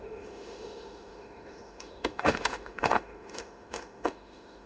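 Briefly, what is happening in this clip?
Sharp clicks and knocks from an angler handling his rod and tackle.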